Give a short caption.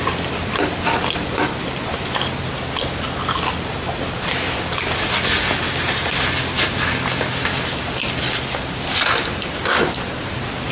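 A person chewing a mouthful of crinkle-cut fries.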